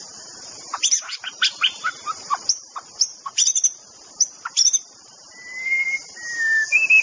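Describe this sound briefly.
White-rumped shama singing.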